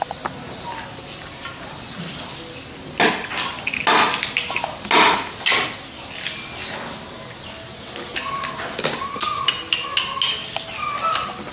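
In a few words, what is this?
cleaver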